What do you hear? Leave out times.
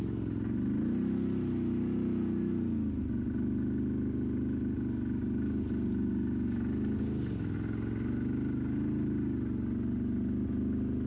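ATV engine running under load, its revs dipping and climbing back several times as the throttle is eased and opened again.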